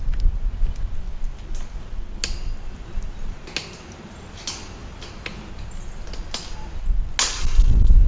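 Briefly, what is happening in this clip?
A wire T-post clip being bent and wrapped around a steel T-post and wire panel with fencing pliers: irregular metal clicks and scrapes.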